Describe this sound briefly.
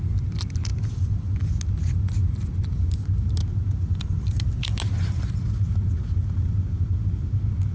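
Pilot Vanishing Point fountain pen nib scratching faintly and unevenly on lined paper as words are written. Before that come a few clicks of the pen being handled and put together.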